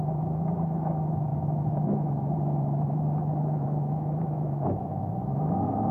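Boat's outboard motor running at a steady low speed, throttled down briefly about five seconds in and then picking back up. Two light knocks come about two seconds in and just before the dip.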